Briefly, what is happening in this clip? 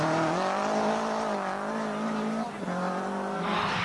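Toyota Celica GT-Four ST165's turbocharged 2.0-litre four-cylinder engine driven hard, the revs climbing and dropping again and again.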